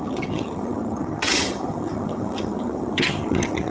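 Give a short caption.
Small plastic clicks and scrapes of a multi-connector's adapter tips being worked out of their plastic holder.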